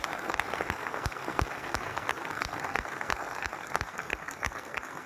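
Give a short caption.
Audience applauding.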